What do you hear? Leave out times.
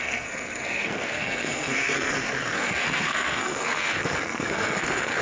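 Electric motor and geartrain of an Axial RC rock crawler whirring as it crawls over rocks, getting louder as it comes closer.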